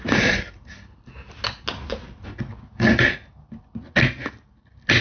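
Fruit being cut and handled for a fruit salad: a string of about five short noisy sounds, roughly one a second, the first of them longer than the rest.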